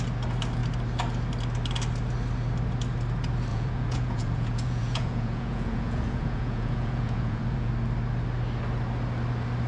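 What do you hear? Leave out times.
Machinery running with a steady low hum, with scattered metallic clanks and knocks.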